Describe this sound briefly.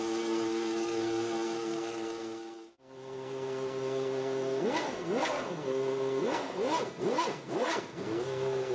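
Ferrari Formula One racing engines in the pit lane.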